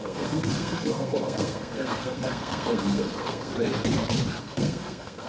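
Boxing gloves landing punches in sparring: a few sharp smacks, three of them in quick succession about three and a half seconds in, with low voices in the gym underneath.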